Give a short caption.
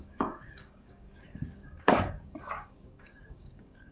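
Roasted, peeled brinjal being added to a tomato-onion masala in a kadai and stirred in with a spatula.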